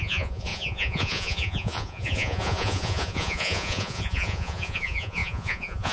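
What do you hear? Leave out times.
Baby chicks peeping continuously in a brooder.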